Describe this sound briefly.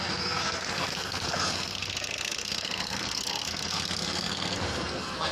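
Radio-controlled off-road cars running on a dirt track, their motors rising and falling as they accelerate and brake.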